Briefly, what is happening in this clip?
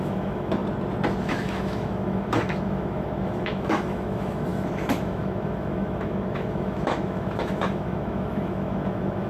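About ten scattered plastic clicks and knocks from handling an Epson L4160 inkjet printer: the scanner lid is shut, the output tray pulled out and paper fitted into the rear feed slot. A steady low hum runs underneath.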